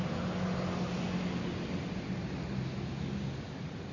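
A motor engine running steadily with a low hum, easing off slightly about three and a half seconds in.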